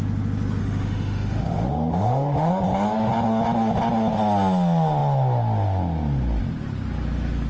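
Black Honda Civic's loud modified exhaust at idle, then revved once: the engine note climbs from about one and a half seconds in, holds high for a moment, and falls back to a steady idle near the end.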